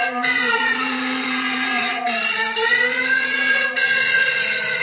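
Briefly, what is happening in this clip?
Sustained drone from an invented wind instrument with a copper horn bell: a steady low note whose overtones slowly slide up and down.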